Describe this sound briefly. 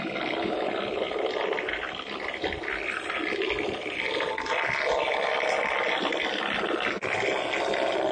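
Kleinbahn H0 model electric locomotive, digitised with an ESU LokPilot 5 decoder, running along the track: a steady whirr of its motor and the rattle of its wheels on the rails, growing louder as it comes closer.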